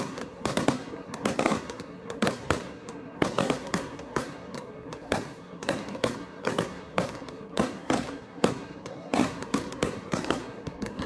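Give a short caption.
Fireworks crackling fast and densely as comets with crackling tails rise.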